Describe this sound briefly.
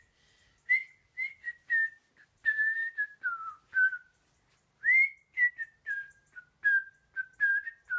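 A person whistling a tune: quick short notes in phrases that often step downward, with brief pauses between phrases.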